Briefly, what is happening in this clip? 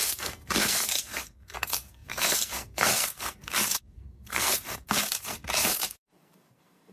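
Slime being pressed and kneaded by hand: quick runs of short sticky clicks and pops. The first run is from a blue foamy slime in a jar.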